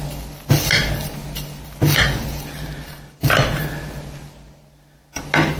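Metal knife cutting down through a crumb-topped blueberry buckle and knocking against the bottom of a glass baking dish, four sharp knocks about a second and a half apart.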